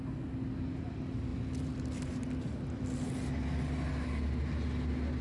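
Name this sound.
car engine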